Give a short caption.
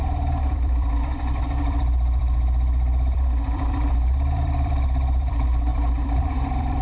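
KTM 690 SMC R supermoto's single-cylinder engine running under way, its pitch rising and falling with the throttle.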